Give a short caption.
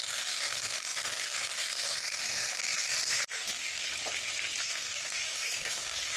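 Stuffed capsicums frying and sizzling in hot oil in an aluminium pressure cooker, with a spoon stirring and scraping against the metal and clicking now and then.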